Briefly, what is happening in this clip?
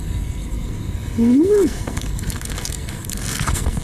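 A person chewing a mouthful of raw beef liver.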